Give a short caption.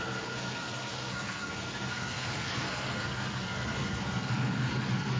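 Corn crusher running steadily while crushing dried corn kernels, with a constant hum and a thin high whine.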